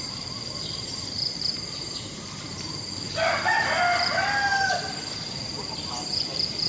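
A pitched animal call of about a second and a half, in several rising and falling parts, a little past the middle, over a steady high drone of insects.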